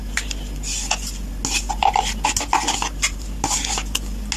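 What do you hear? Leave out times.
A spoon scraping thick sour cream out of its container and dropping it into a cheesecloth-lined bowl.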